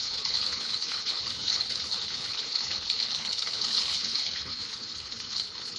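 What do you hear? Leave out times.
Tofu frying in hot oil in a pan: a steady sizzling hiss, with light clicks and scrapes of a spatula as the pieces are lifted out.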